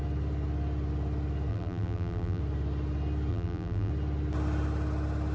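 Bobcat skid-steer loader engine running at a steady speed, heard loud from inside the operator's cab. The tone changes abruptly about four seconds in.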